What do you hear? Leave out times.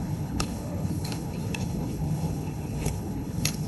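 Scattered small clicks and taps of a magnetic contactor's plastic housing and metal contact parts being handled and fitted by hand, over a steady low hum.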